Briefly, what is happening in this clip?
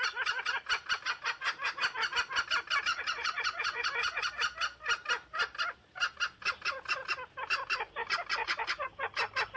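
Green junglefowl calls played as a hunting lure.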